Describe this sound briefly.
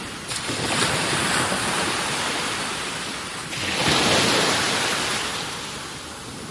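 Wind buffeting the microphone mixed with small waves washing against the rocks of a breakwater.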